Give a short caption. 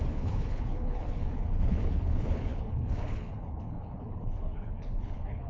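Interior of a MAN natural-gas city bus under way: steady low rumble of the engine and road, with rattling and knocking from the body and fittings.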